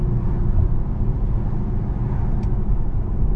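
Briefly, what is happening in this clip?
Infiniti Q50's V6 and custom cat-back exhaust heard from inside the cabin while cruising, a steady low drone with road noise.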